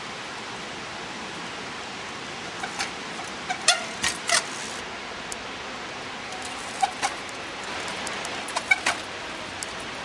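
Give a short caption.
Trials bike hopping across logs: clusters of short knocks as the tyres land on the wood, some with a brief high squeak from the brakes, over a steady hiss.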